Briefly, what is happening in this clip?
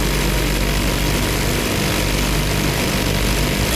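Multirotor drone's electric motors and propellers running at idle with a steady hum.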